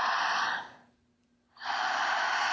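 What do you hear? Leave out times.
A woman's strong, deliberate breathing through the open mouth, paced for breathwork.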